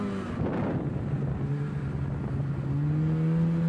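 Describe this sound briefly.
Snowmobile engine running at speed along a trail, its pitch rising and falling again and again as the throttle is opened and eased off.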